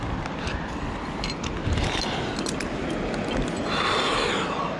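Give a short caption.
Scattered light clicks and scrapes of a climber's hands and gear against rock over a steady background hiss.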